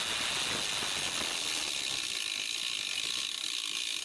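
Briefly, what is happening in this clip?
Wind and road noise on a bike-mounted camera at racing speed, with a road bike's rear freewheel ticking in stretches as the rider coasts.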